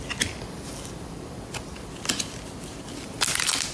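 Trading cards handled with a few faint clicks, then the crackly crinkling of a trading card pack's wrapper as it is picked up near the end.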